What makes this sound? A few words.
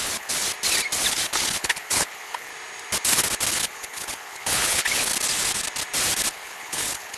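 airbrush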